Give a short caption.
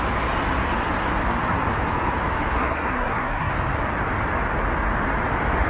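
Street traffic on wet roads: cars and a bus pass one after another, their engines and the hiss of tyres on wet asphalt swelling and fading.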